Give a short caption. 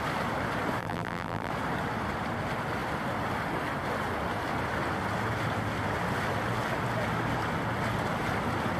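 Fast, high floodwater of the Seine rushing and swirling past a stone bridge pier, heard as a steady wash with wind on the microphone.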